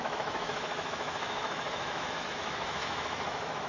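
Demolition excavator's diesel engine running steadily with a fast, even beat while its hydraulic shear works at a building wall.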